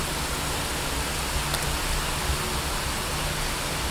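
Kikiam sticks deep-frying in a pan of hot oil: a steady, even sizzle.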